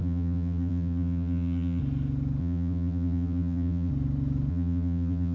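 A bus engine running steadily, heard from inside the passenger cabin as an even low hum that holds the same pitch throughout.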